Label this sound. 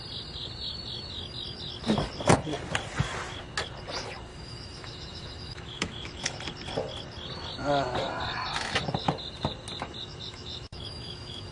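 cricket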